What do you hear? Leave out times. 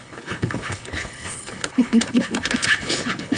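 Corgi panting hard.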